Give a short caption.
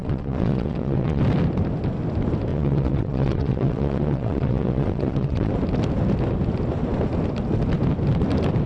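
Wind buffeting the microphone of a camera riding on a moving bicycle: a loud, steady low rumble with frequent crackles.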